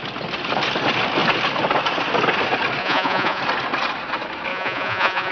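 Horse-drawn stagecoach on the move: a dense, steady clatter of hooves with rattling wheels and harness.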